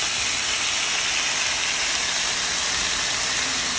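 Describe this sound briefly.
Beef short ribs sizzling on a hot ridged nonstick grill plate: a steady frying hiss with a few faint pops and crackles.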